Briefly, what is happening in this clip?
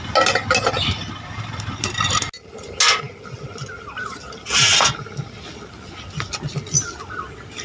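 Stainless-steel kitchen utensils clinking and knocking: a spoon, bowls and a pan lid. There are short splashes of water in a steel bowl.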